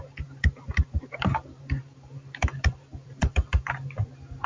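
Stylus pen tapping and clicking on a tablet's writing surface during handwriting, an irregular run of sharp clicks, over a faint steady low hum.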